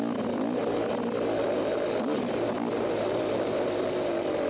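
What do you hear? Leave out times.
Husqvarna WR250 two-stroke enduro motorcycle engine running under the rider, revving up and down repeatedly as the bike is ridden along a dirt trail.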